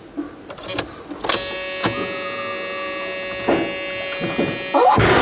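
A couple of clicks, then a steady electric buzz-whine typical of the Ford F-150's in-tank electric fuel pump running with the key on, after the selector is switched to the rear tank. Near the end the truck's engine cranks and catches, much louder.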